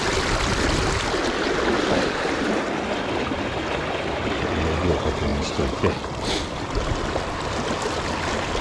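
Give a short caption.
River running high and fast after heavy rain, a steady, even rush of fast water.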